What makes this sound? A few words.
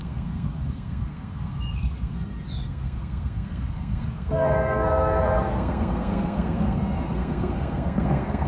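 train horn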